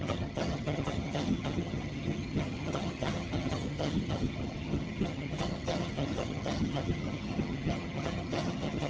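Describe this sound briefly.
Queensland Rail New Generation Rollingstock electric multiple-unit train passing at speed, its wheels clicking rapidly over the rail joints above a steady rumble.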